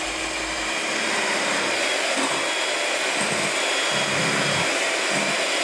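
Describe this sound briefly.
Electric hand mixer whirring steadily, its beaters whipping egg whites and sugar into meringue.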